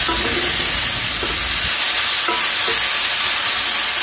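Sliced button mushrooms sizzling steadily in hot oil in a nonstick frying pan over medium heat as they are stirred with a wooden spatula, being briefly seared, with a couple of faint scrapes of the spatula on the pan.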